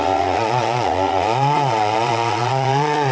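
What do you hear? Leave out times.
Petrol chainsaw cutting through a tree trunk, its engine pitch rising and falling as the chain bites into the wood.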